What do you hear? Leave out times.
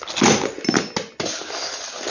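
Schoolbooks being set down and stacked one on another: irregular thunks and handling clatter, with a few indistinct voice sounds.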